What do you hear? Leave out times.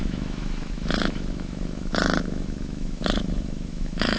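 Domestic cat purring.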